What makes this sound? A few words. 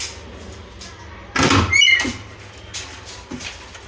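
knock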